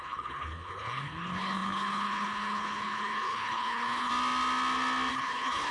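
Racing motorcycle engine revved up quickly from idle and held at high revs, its pitch creeping slowly higher, then dipping briefly near the end, over a steady high whine.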